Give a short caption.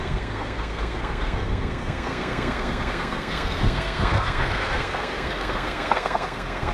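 Jeep Rubicon driving slowly along a muddy dirt track, tyres working through mud and puddles, with heavy wind noise rumbling on the microphone.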